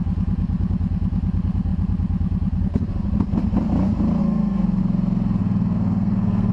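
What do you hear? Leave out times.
Kawasaki ATV engine running steadily as it is ridden over a muddy trail.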